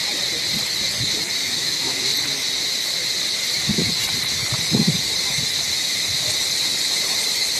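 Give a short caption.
Steady, shrill drone of insects, high and unbroken.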